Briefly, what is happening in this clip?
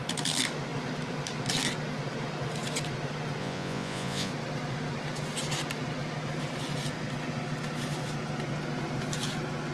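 Handheld cone spiralizer cutting a zucchini into ribbons.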